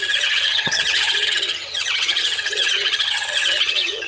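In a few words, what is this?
birds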